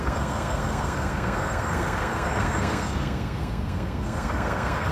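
Steady road traffic noise, a broad rumble that swells a little a couple of seconds in and eases off again.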